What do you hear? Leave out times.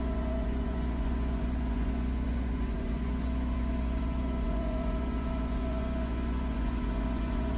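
Mahindra 1626 compact tractor's diesel engine running steadily while the loader grapple picks up and lifts brush.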